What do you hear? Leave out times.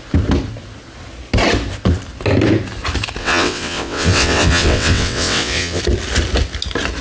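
Plastic shrink-wrap being torn off a sealed Bowman's Best trading-card box and crinkled, with the cardboard box flaps being opened.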